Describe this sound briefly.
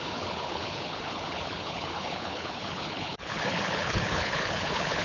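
Mountain stream rushing and splashing over rocks, a steady wash of water.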